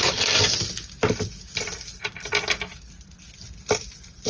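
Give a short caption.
A beaded necklace handled by hand: wooden beads and small metal charms clicking and clinking against each other.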